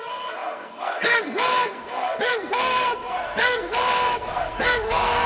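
Produced outro track: a crowd of voices shouting in a repeated rhythm, about two shouts a second, over a steady held tone.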